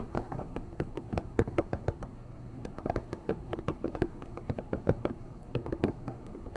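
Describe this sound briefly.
Long fingernails tapping on a brown cardboard packing box, in quick irregular runs of sharp clicks with short pauses between them.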